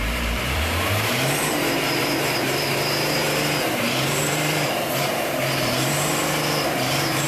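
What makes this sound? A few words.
truck engine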